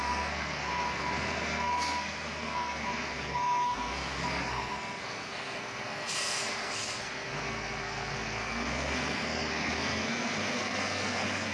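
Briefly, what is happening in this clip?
YX657 wheel loader's Cummins diesel engine running.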